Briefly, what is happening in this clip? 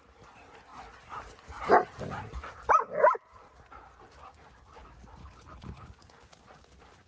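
German shepherds playing.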